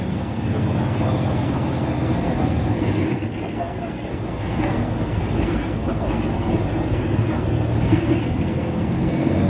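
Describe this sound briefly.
Mercedes-Benz Citaro C2 Euro 6 city bus's diesel engine idling steadily while the bus stands stopped.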